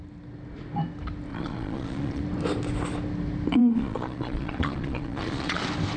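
Close-miked chewing and wet mouth sounds of someone eating tender braised lamb shank meat. There is a brief voiced 'mm' about four seconds in, over a faint steady hum.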